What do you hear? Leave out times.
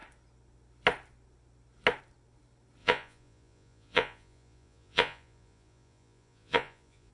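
Long kitchen knife slicing a peeled banana into rounds on a paper towel over a tabletop.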